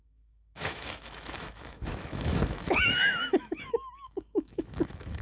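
Large plastic bag of polyester fibrefill crinkling and rustling as it is handled and lifted up, starting about a second in. A brief high-pitched vocal sound comes through the rustling midway.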